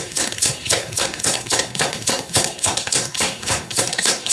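A steady, even rhythm of sharp clicks, about five a second.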